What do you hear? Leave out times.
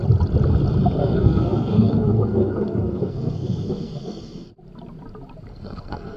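Scuba diver breathing through a regulator underwater.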